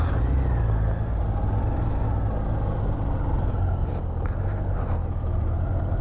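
Motorcycle engine running steadily under way, with road and wind noise, on a rough mountain track. A drawn-out pitched tone slides up and holds at the very end.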